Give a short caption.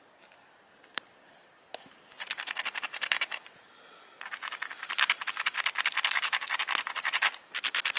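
Knit fingerless-gloved hands rubbed briskly together over a campfire to warm them.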